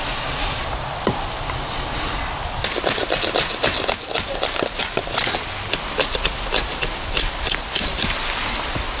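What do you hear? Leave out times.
Small hatchet chopping and shaping a birch stick held against a log.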